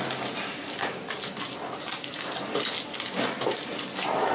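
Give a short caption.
Hands kneading sticky, oiled pumpkin bread dough in a glass bowl: irregular wet squelches and slaps of the dough.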